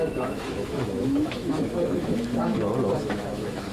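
Several men's voices talking at once in low tones, a steady murmur of conversation among a small group.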